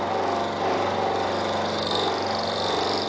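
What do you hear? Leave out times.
Milling machine running, its pointed cutter trimming the ridge off the welded teeth of a 1952 Bentley flywheel ring gear.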